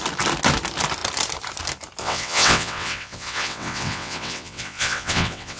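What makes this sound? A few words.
plastic bag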